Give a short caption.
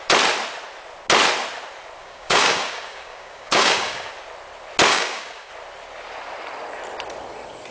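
CZ 52 pistol firing 7.62x25 rounds through a newly fitted barrel. There are a few fainter cracks.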